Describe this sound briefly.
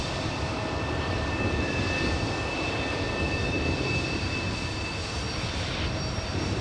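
Freight cars of a Union Pacific manifest train rolling on a curve: a steady rumble of wheels on rail, with thin, high wheel squeals coming and going at several pitches.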